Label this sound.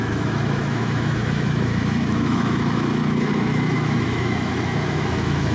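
background rumble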